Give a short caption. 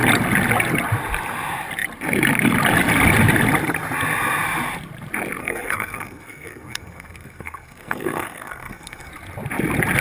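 A scuba diver breathing through a regulator underwater.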